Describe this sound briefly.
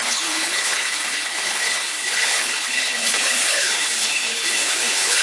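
Car driving slowly through an underground parking garage, heard through a cheap action camera.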